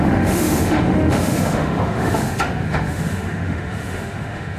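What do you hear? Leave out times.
BR Standard Class 4MT 2-6-0 steam locomotive 76079 running light engine.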